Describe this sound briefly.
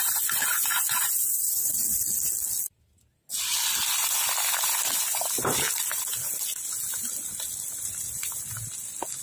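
Butter and egg sizzling in a nonstick frying pan.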